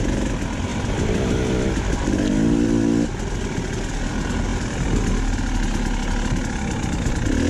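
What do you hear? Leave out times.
Two-stroke enduro dirt bike engine running under load on a trail ride, its note rising and falling as the throttle is worked on and off.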